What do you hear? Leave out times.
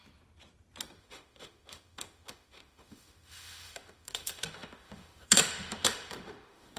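Irregular clicks, rattles and knocks of a snowmobile's plastic body panels and steering spars being handled and fitted back in place by hand.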